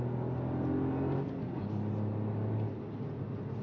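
Toyota GR Yaris's turbocharged three-cylinder engine, running on a RaceChip tune, pulling under acceleration as heard from inside the cabin. Its note steps down in pitch about one and a half seconds in and gets quieter about three seconds in.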